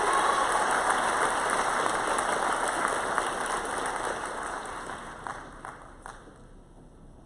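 Audience applauding in a large hall, the clapping dying away over about six seconds.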